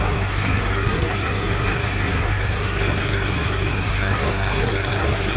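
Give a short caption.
Mobile crane's engine running steadily at idle, a low, even hum, with faint voices in the background.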